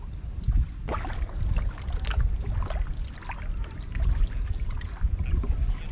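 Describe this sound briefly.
Small wooden banca being paddled on a lake: water splashing and dripping in short, scattered bursts around the paddle and hull, over a steady low rumble of wind on the microphone.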